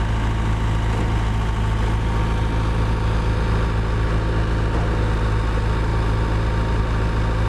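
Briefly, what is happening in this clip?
Engine of a REED A30HP trailer-mounted concrete pump running at a steady speed.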